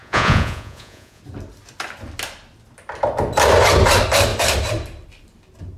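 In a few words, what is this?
cordless drill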